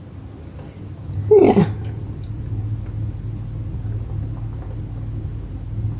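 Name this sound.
vocal call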